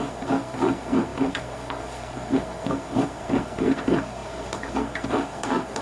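Pen scratching on cardboard in short, faint, irregular strokes as it traces a circle around a bottle cap.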